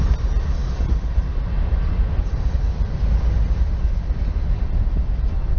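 Mid-train diesel-electric locomotives of a long intermodal freight train passing close by, a steady deep engine rumble mixed with the running noise of wheels on rail.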